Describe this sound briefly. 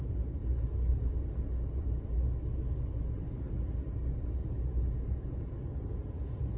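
Car driving on a rough dirt road, heard from inside the cabin.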